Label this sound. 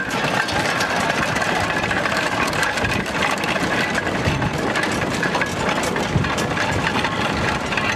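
steam engine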